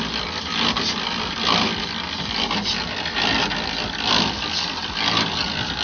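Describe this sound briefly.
Electric concrete mixer running steadily.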